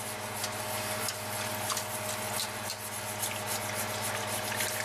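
Pepper mill grinding black pepper over a pan of cream sauce: a dry rasping with scattered small clicks, over a steady hum.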